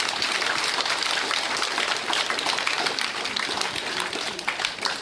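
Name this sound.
applause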